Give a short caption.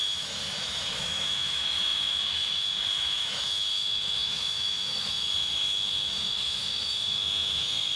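English Electric Canberra's Rolls-Royce Avon turbojets idling on the ground: a steady, high-pitched compressor whine over a low rumble.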